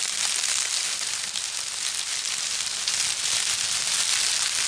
Sound effects > Objects / House appliances
Wood Shavings Crackling and Handling
Handling, twisting, scrunching, squashing, tearing and slapping a handful of wooden shavings. Recorded on Rode NT1-A.
bush, chips, crack, crunch, noise, rustle, scrub, scrunch, shavings, sizzle, tear